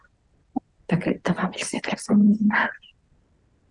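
A woman's quiet, half-whispered speech, starting after a short breath and stopping about three seconds in.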